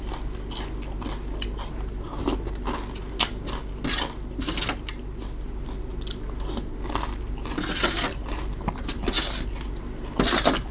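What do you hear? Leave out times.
A person chewing and eating beef noodle soup, with frequent irregular clicks and scrapes of a metal spoon and wooden chopsticks against a steel tray, over a steady low hum.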